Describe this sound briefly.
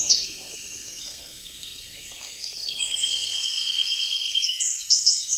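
Woodland songbirds singing.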